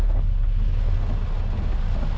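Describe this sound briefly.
Inside a Peugeot 406 saloon's cabin while driving through heavy rain: a steady low rumble of road and engine noise under a constant hiss of rain on the car.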